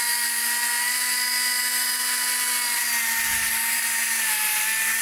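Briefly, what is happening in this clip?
Nitto Kohki pneumatic belt sander running on compressed air: a steady whine over a strong hiss as its abrasive belt sands metal.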